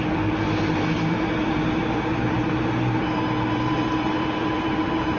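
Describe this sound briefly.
A steady hum with a constant low tone.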